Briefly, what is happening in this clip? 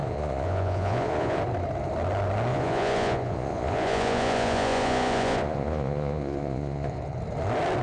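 Demolition derby truck's engine heard loud from inside the cab, revved hard over and over.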